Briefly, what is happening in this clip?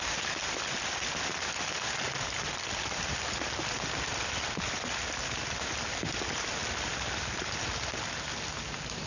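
Light rain falling on the leaves and leaf litter of a hardwood forest.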